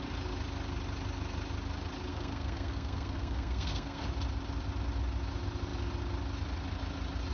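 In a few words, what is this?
truck engine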